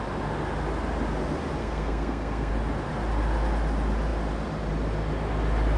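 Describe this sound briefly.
V/Line VLocity diesel multiple unit running through the station without stopping. Its diesel engines drone steadily beneath the wheel and rail rumble, which grows louder as the train draws level and rushes past.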